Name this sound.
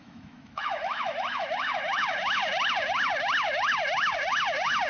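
ambulance siren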